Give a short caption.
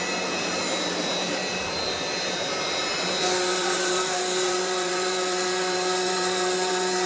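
CNC router at work: the spindle running with a steady whine while a two-flute end mill cuts printed sign sheet, over a constant rushing noise.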